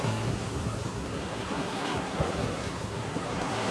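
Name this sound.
ocean waves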